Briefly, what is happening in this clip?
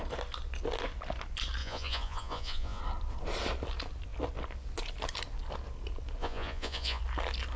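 Close-miked chewing: a continuous run of soft crunches and mouth sounds as food is bitten and chewed.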